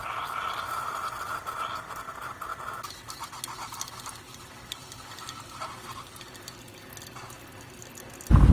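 Single-serve coffee brewer dispensing coffee into a ceramic mug. For about the first three seconds the machine runs with a steady tone over the pouring stream; after that a quieter trickle continues. Just before the end it cuts abruptly to much louder road noise from a moving vehicle.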